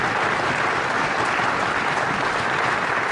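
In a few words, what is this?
audience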